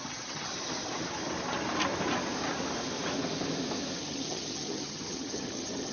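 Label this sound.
steam locomotive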